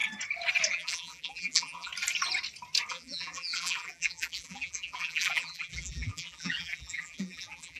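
Wet squelching and dripping of watermelon pulp and juice being squeezed and mashed by hand in a steel pot, in many small irregular splashes. A dull thump comes about six seconds in.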